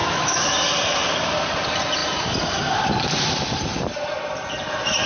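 Volleyball rally in a large echoing sports hall: players moving and calling on the court, with one sharp hit of the ball about three seconds in.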